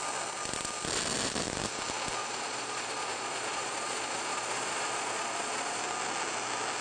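Spray-transfer MIG welding arc from an ESAB Rebel 235 at about 290 amps and 27.7 volts: a steady, dense hiss, louder for about a second near the start. The voltage is set half a volt up to lengthen a slightly short arc that had been crackling.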